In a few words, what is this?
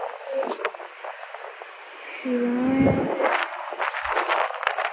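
voice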